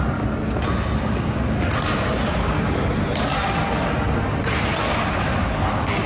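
Badminton rackets hitting shuttlecocks on several courts: about eight sharp, irregular pops, some in quick pairs, ringing in a large hall. Faint chatter underneath.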